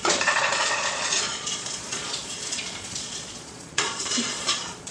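Freshly popped popcorn rustling and sliding out of a metal pressure cooker into a bowl as a slotted spoon scrapes it along the pot. It comes in two spells: one starting just after the start and fading away, another starting abruptly about four seconds in.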